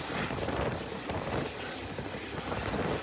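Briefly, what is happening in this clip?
Airbus H145 helicopter hovering and setting down on a helipad, with rotor downwash buffeting the microphone in irregular gusts.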